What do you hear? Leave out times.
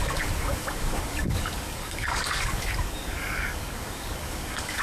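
Silver Appleyard ducks splashing as they bathe in a shallow pond, in bursts of water splashing and sloshing.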